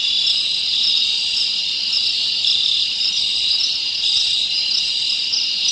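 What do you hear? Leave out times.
Insects chirping in a steady, dense high-pitched chorus that carries on without a break.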